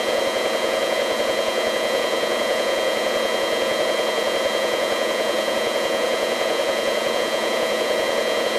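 Steady, loud cabin noise of a search-and-rescue helicopter in flight, heard over the crew intercom: an even hiss with several steady high tones and the deep rumble cut away.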